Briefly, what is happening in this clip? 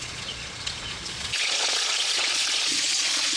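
Cubes of young green jackfruit frying in hot mustard oil in a metal kadai, sizzling loudly. After the first moment the sizzle drops suddenly to a quieter stretch with a low hum.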